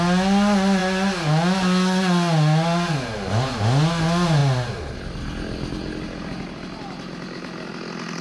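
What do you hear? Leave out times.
Stihl chainsaw cutting into the base of an oak trunk.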